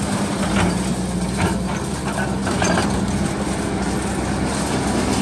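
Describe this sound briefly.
Heavy excavators at demolition work: diesel engine running under load with knocks, crunches and scraping of broken concrete rubble.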